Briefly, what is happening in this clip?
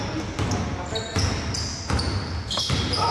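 Basketball bouncing on a hardwood court, repeated short thuds that echo in a large indoor hall, with voices calling out over them.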